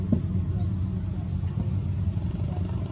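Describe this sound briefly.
Outdoor ambience: a steady low hum.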